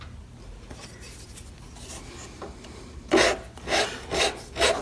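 Hand file rasping across the rosewood of a plane tote in short strokes, about two a second, starting a little past three seconds in, taking glue squeeze-out off the freshly glued horn.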